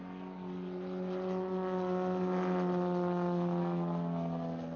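Valach two-cylinder boxer engine and propeller of a large-scale RC Pitts biplane in flight, a steady engine note that grows louder toward the middle and eases a little near the end.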